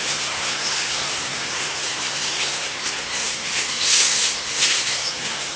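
Knife slicing pork belly on a wooden chopping board: a few light, irregular knocks of the blade against the board, the sharpest just after the start, over a steady hiss.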